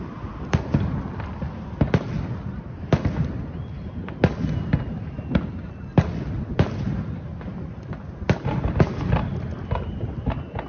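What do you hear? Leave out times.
Fireworks display: a continuous run of sharp bangs from bursting shells over a low rumble, with high whistles gliding down in pitch several times.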